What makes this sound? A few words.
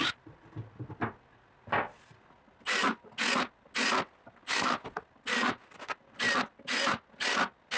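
power drill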